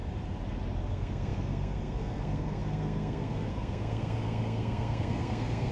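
Heavy diesel container truck engine running steadily and slowly growing louder as the truck backs its flatbed trailer in.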